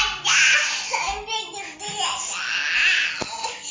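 A toddler crying and whining in several high-pitched wails.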